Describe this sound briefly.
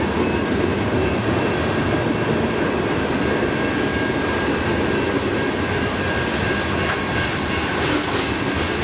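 Freight train cars rolling past at speed, their wheels clattering over the rails in a steady rumble, with a couple of thin high-pitched tones held over the noise.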